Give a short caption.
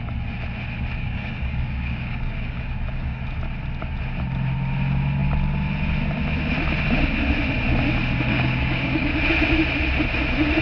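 Touring motorcycle engine pulling away and shifting up.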